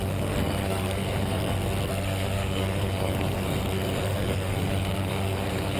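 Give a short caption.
Paramotor engine and propeller running steadily in flight: a constant, loud drone with an even pitch throughout.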